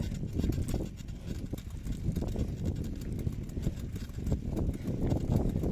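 Mountain bike riding over a loose gravel and stone trail: tyres crunching and the bike rattling and knocking over the stones, with a low rumble of wind on the microphone. The sound is a little quieter through the middle.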